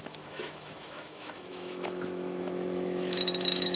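Spinning reel being wound on a hooked fish, giving a fast run of sharp clicks near the end. Under it, a steady motor hum comes in about halfway through and grows louder.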